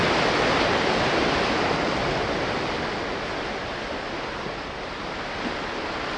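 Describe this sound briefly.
Sea waves washing.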